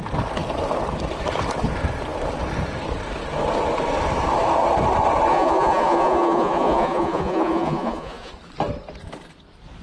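Fat-tyre eBike rolling over a loose chalk-gravel track: a continuous crunching rumble with rattles from the bike. About three and a half seconds in it grows louder and a steady hum comes in, then it fades about eight and a half seconds in, with a couple of short knocks.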